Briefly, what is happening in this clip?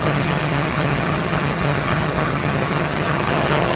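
Gear-driven rotating drum machine running steadily in a liquid tank: turning wheels and spur gears give a continuous mechanical clatter with a hiss of churning liquid.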